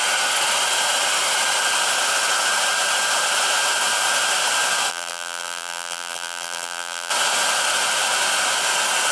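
Handheld hair dryer running steadily: a constant rush of blown air with a faint high whine, drying a dab of wet acrylic paint.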